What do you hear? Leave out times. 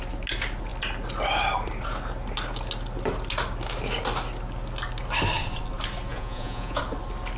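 Close-miked mouth sounds of two people eating ice cream: scattered wet smacks and clicks, with pink plastic spoons scraping in small ice cream cups. A steady low hum runs underneath.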